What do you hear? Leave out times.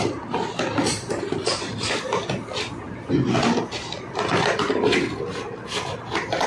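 Scissors cutting through a cardboard box: a run of irregular crunching snips with sharp clicks as the blades close and the box is handled.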